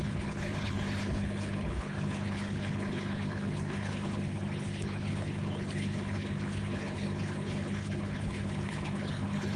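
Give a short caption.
Steady electric motor hum at a fixed low pitch, such as a small pump running, unchanged throughout.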